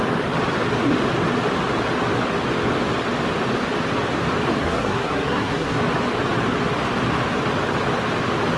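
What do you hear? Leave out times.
Steady, even hiss of room noise with no distinct events.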